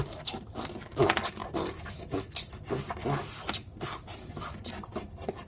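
Small plastic toy figures knocked and shuffled about on a table, a run of irregular light clicks and taps, with a few short vocal noises mixed in.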